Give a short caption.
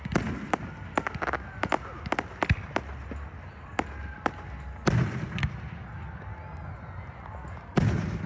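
Fireworks display.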